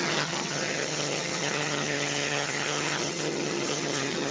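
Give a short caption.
Four speedway motorcycles racing around the track at full throttle, their engines blending into one loud, continuous drone that wavers in pitch as the bikes go through the bends.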